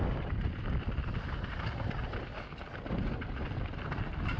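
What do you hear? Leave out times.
Mountain bike riding down a steep dirt trail: tyres rolling over the ground while the bike rattles and clatters over bumps, with wind rumbling on the microphone.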